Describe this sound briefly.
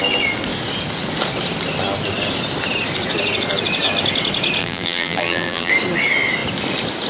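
Wild birds chirping and singing over a faint, steady outdoor background noise.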